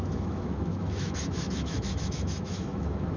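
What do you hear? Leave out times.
A sandpaper strip is pulled back and forth around a copper refrigerant line, cleaning the copper before it is heated and unsweated. The fast rasping strokes come in several spells with short pauses between them. A steady low machinery hum runs underneath.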